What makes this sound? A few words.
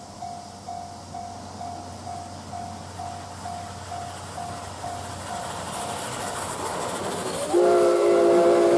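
steam train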